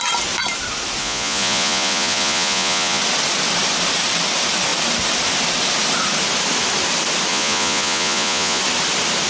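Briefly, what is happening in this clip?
Steady rushing of river water.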